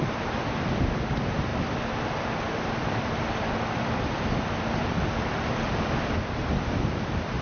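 Wind rushing over the microphone with the noise of water, steady throughout, over a faint low hum.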